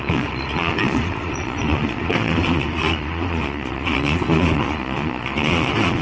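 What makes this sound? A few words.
bulldozer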